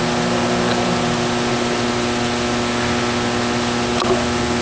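A steady low electrical hum with hiss, and one sharp click about four seconds in.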